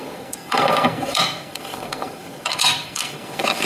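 Springfield 1903A3 rifle bolt being handled and slid back into the receiver: metal-on-metal clicks and short scrapes in two clusters, about a second in and again around three seconds in.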